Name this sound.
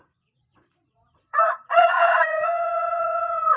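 rooster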